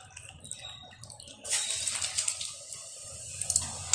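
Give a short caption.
Soaked basmati rice poured into a pot of boiling water in several goes, each pour splashing briefly over the steady bubbling of the boil.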